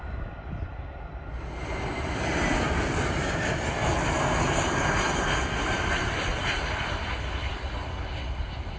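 Jet engines of an American Airlines Airbus A319 on short final and landing: a dense jet rush that comes in about one and a half seconds in, is loudest midway as the plane passes, and eases off as it rolls out on the runway.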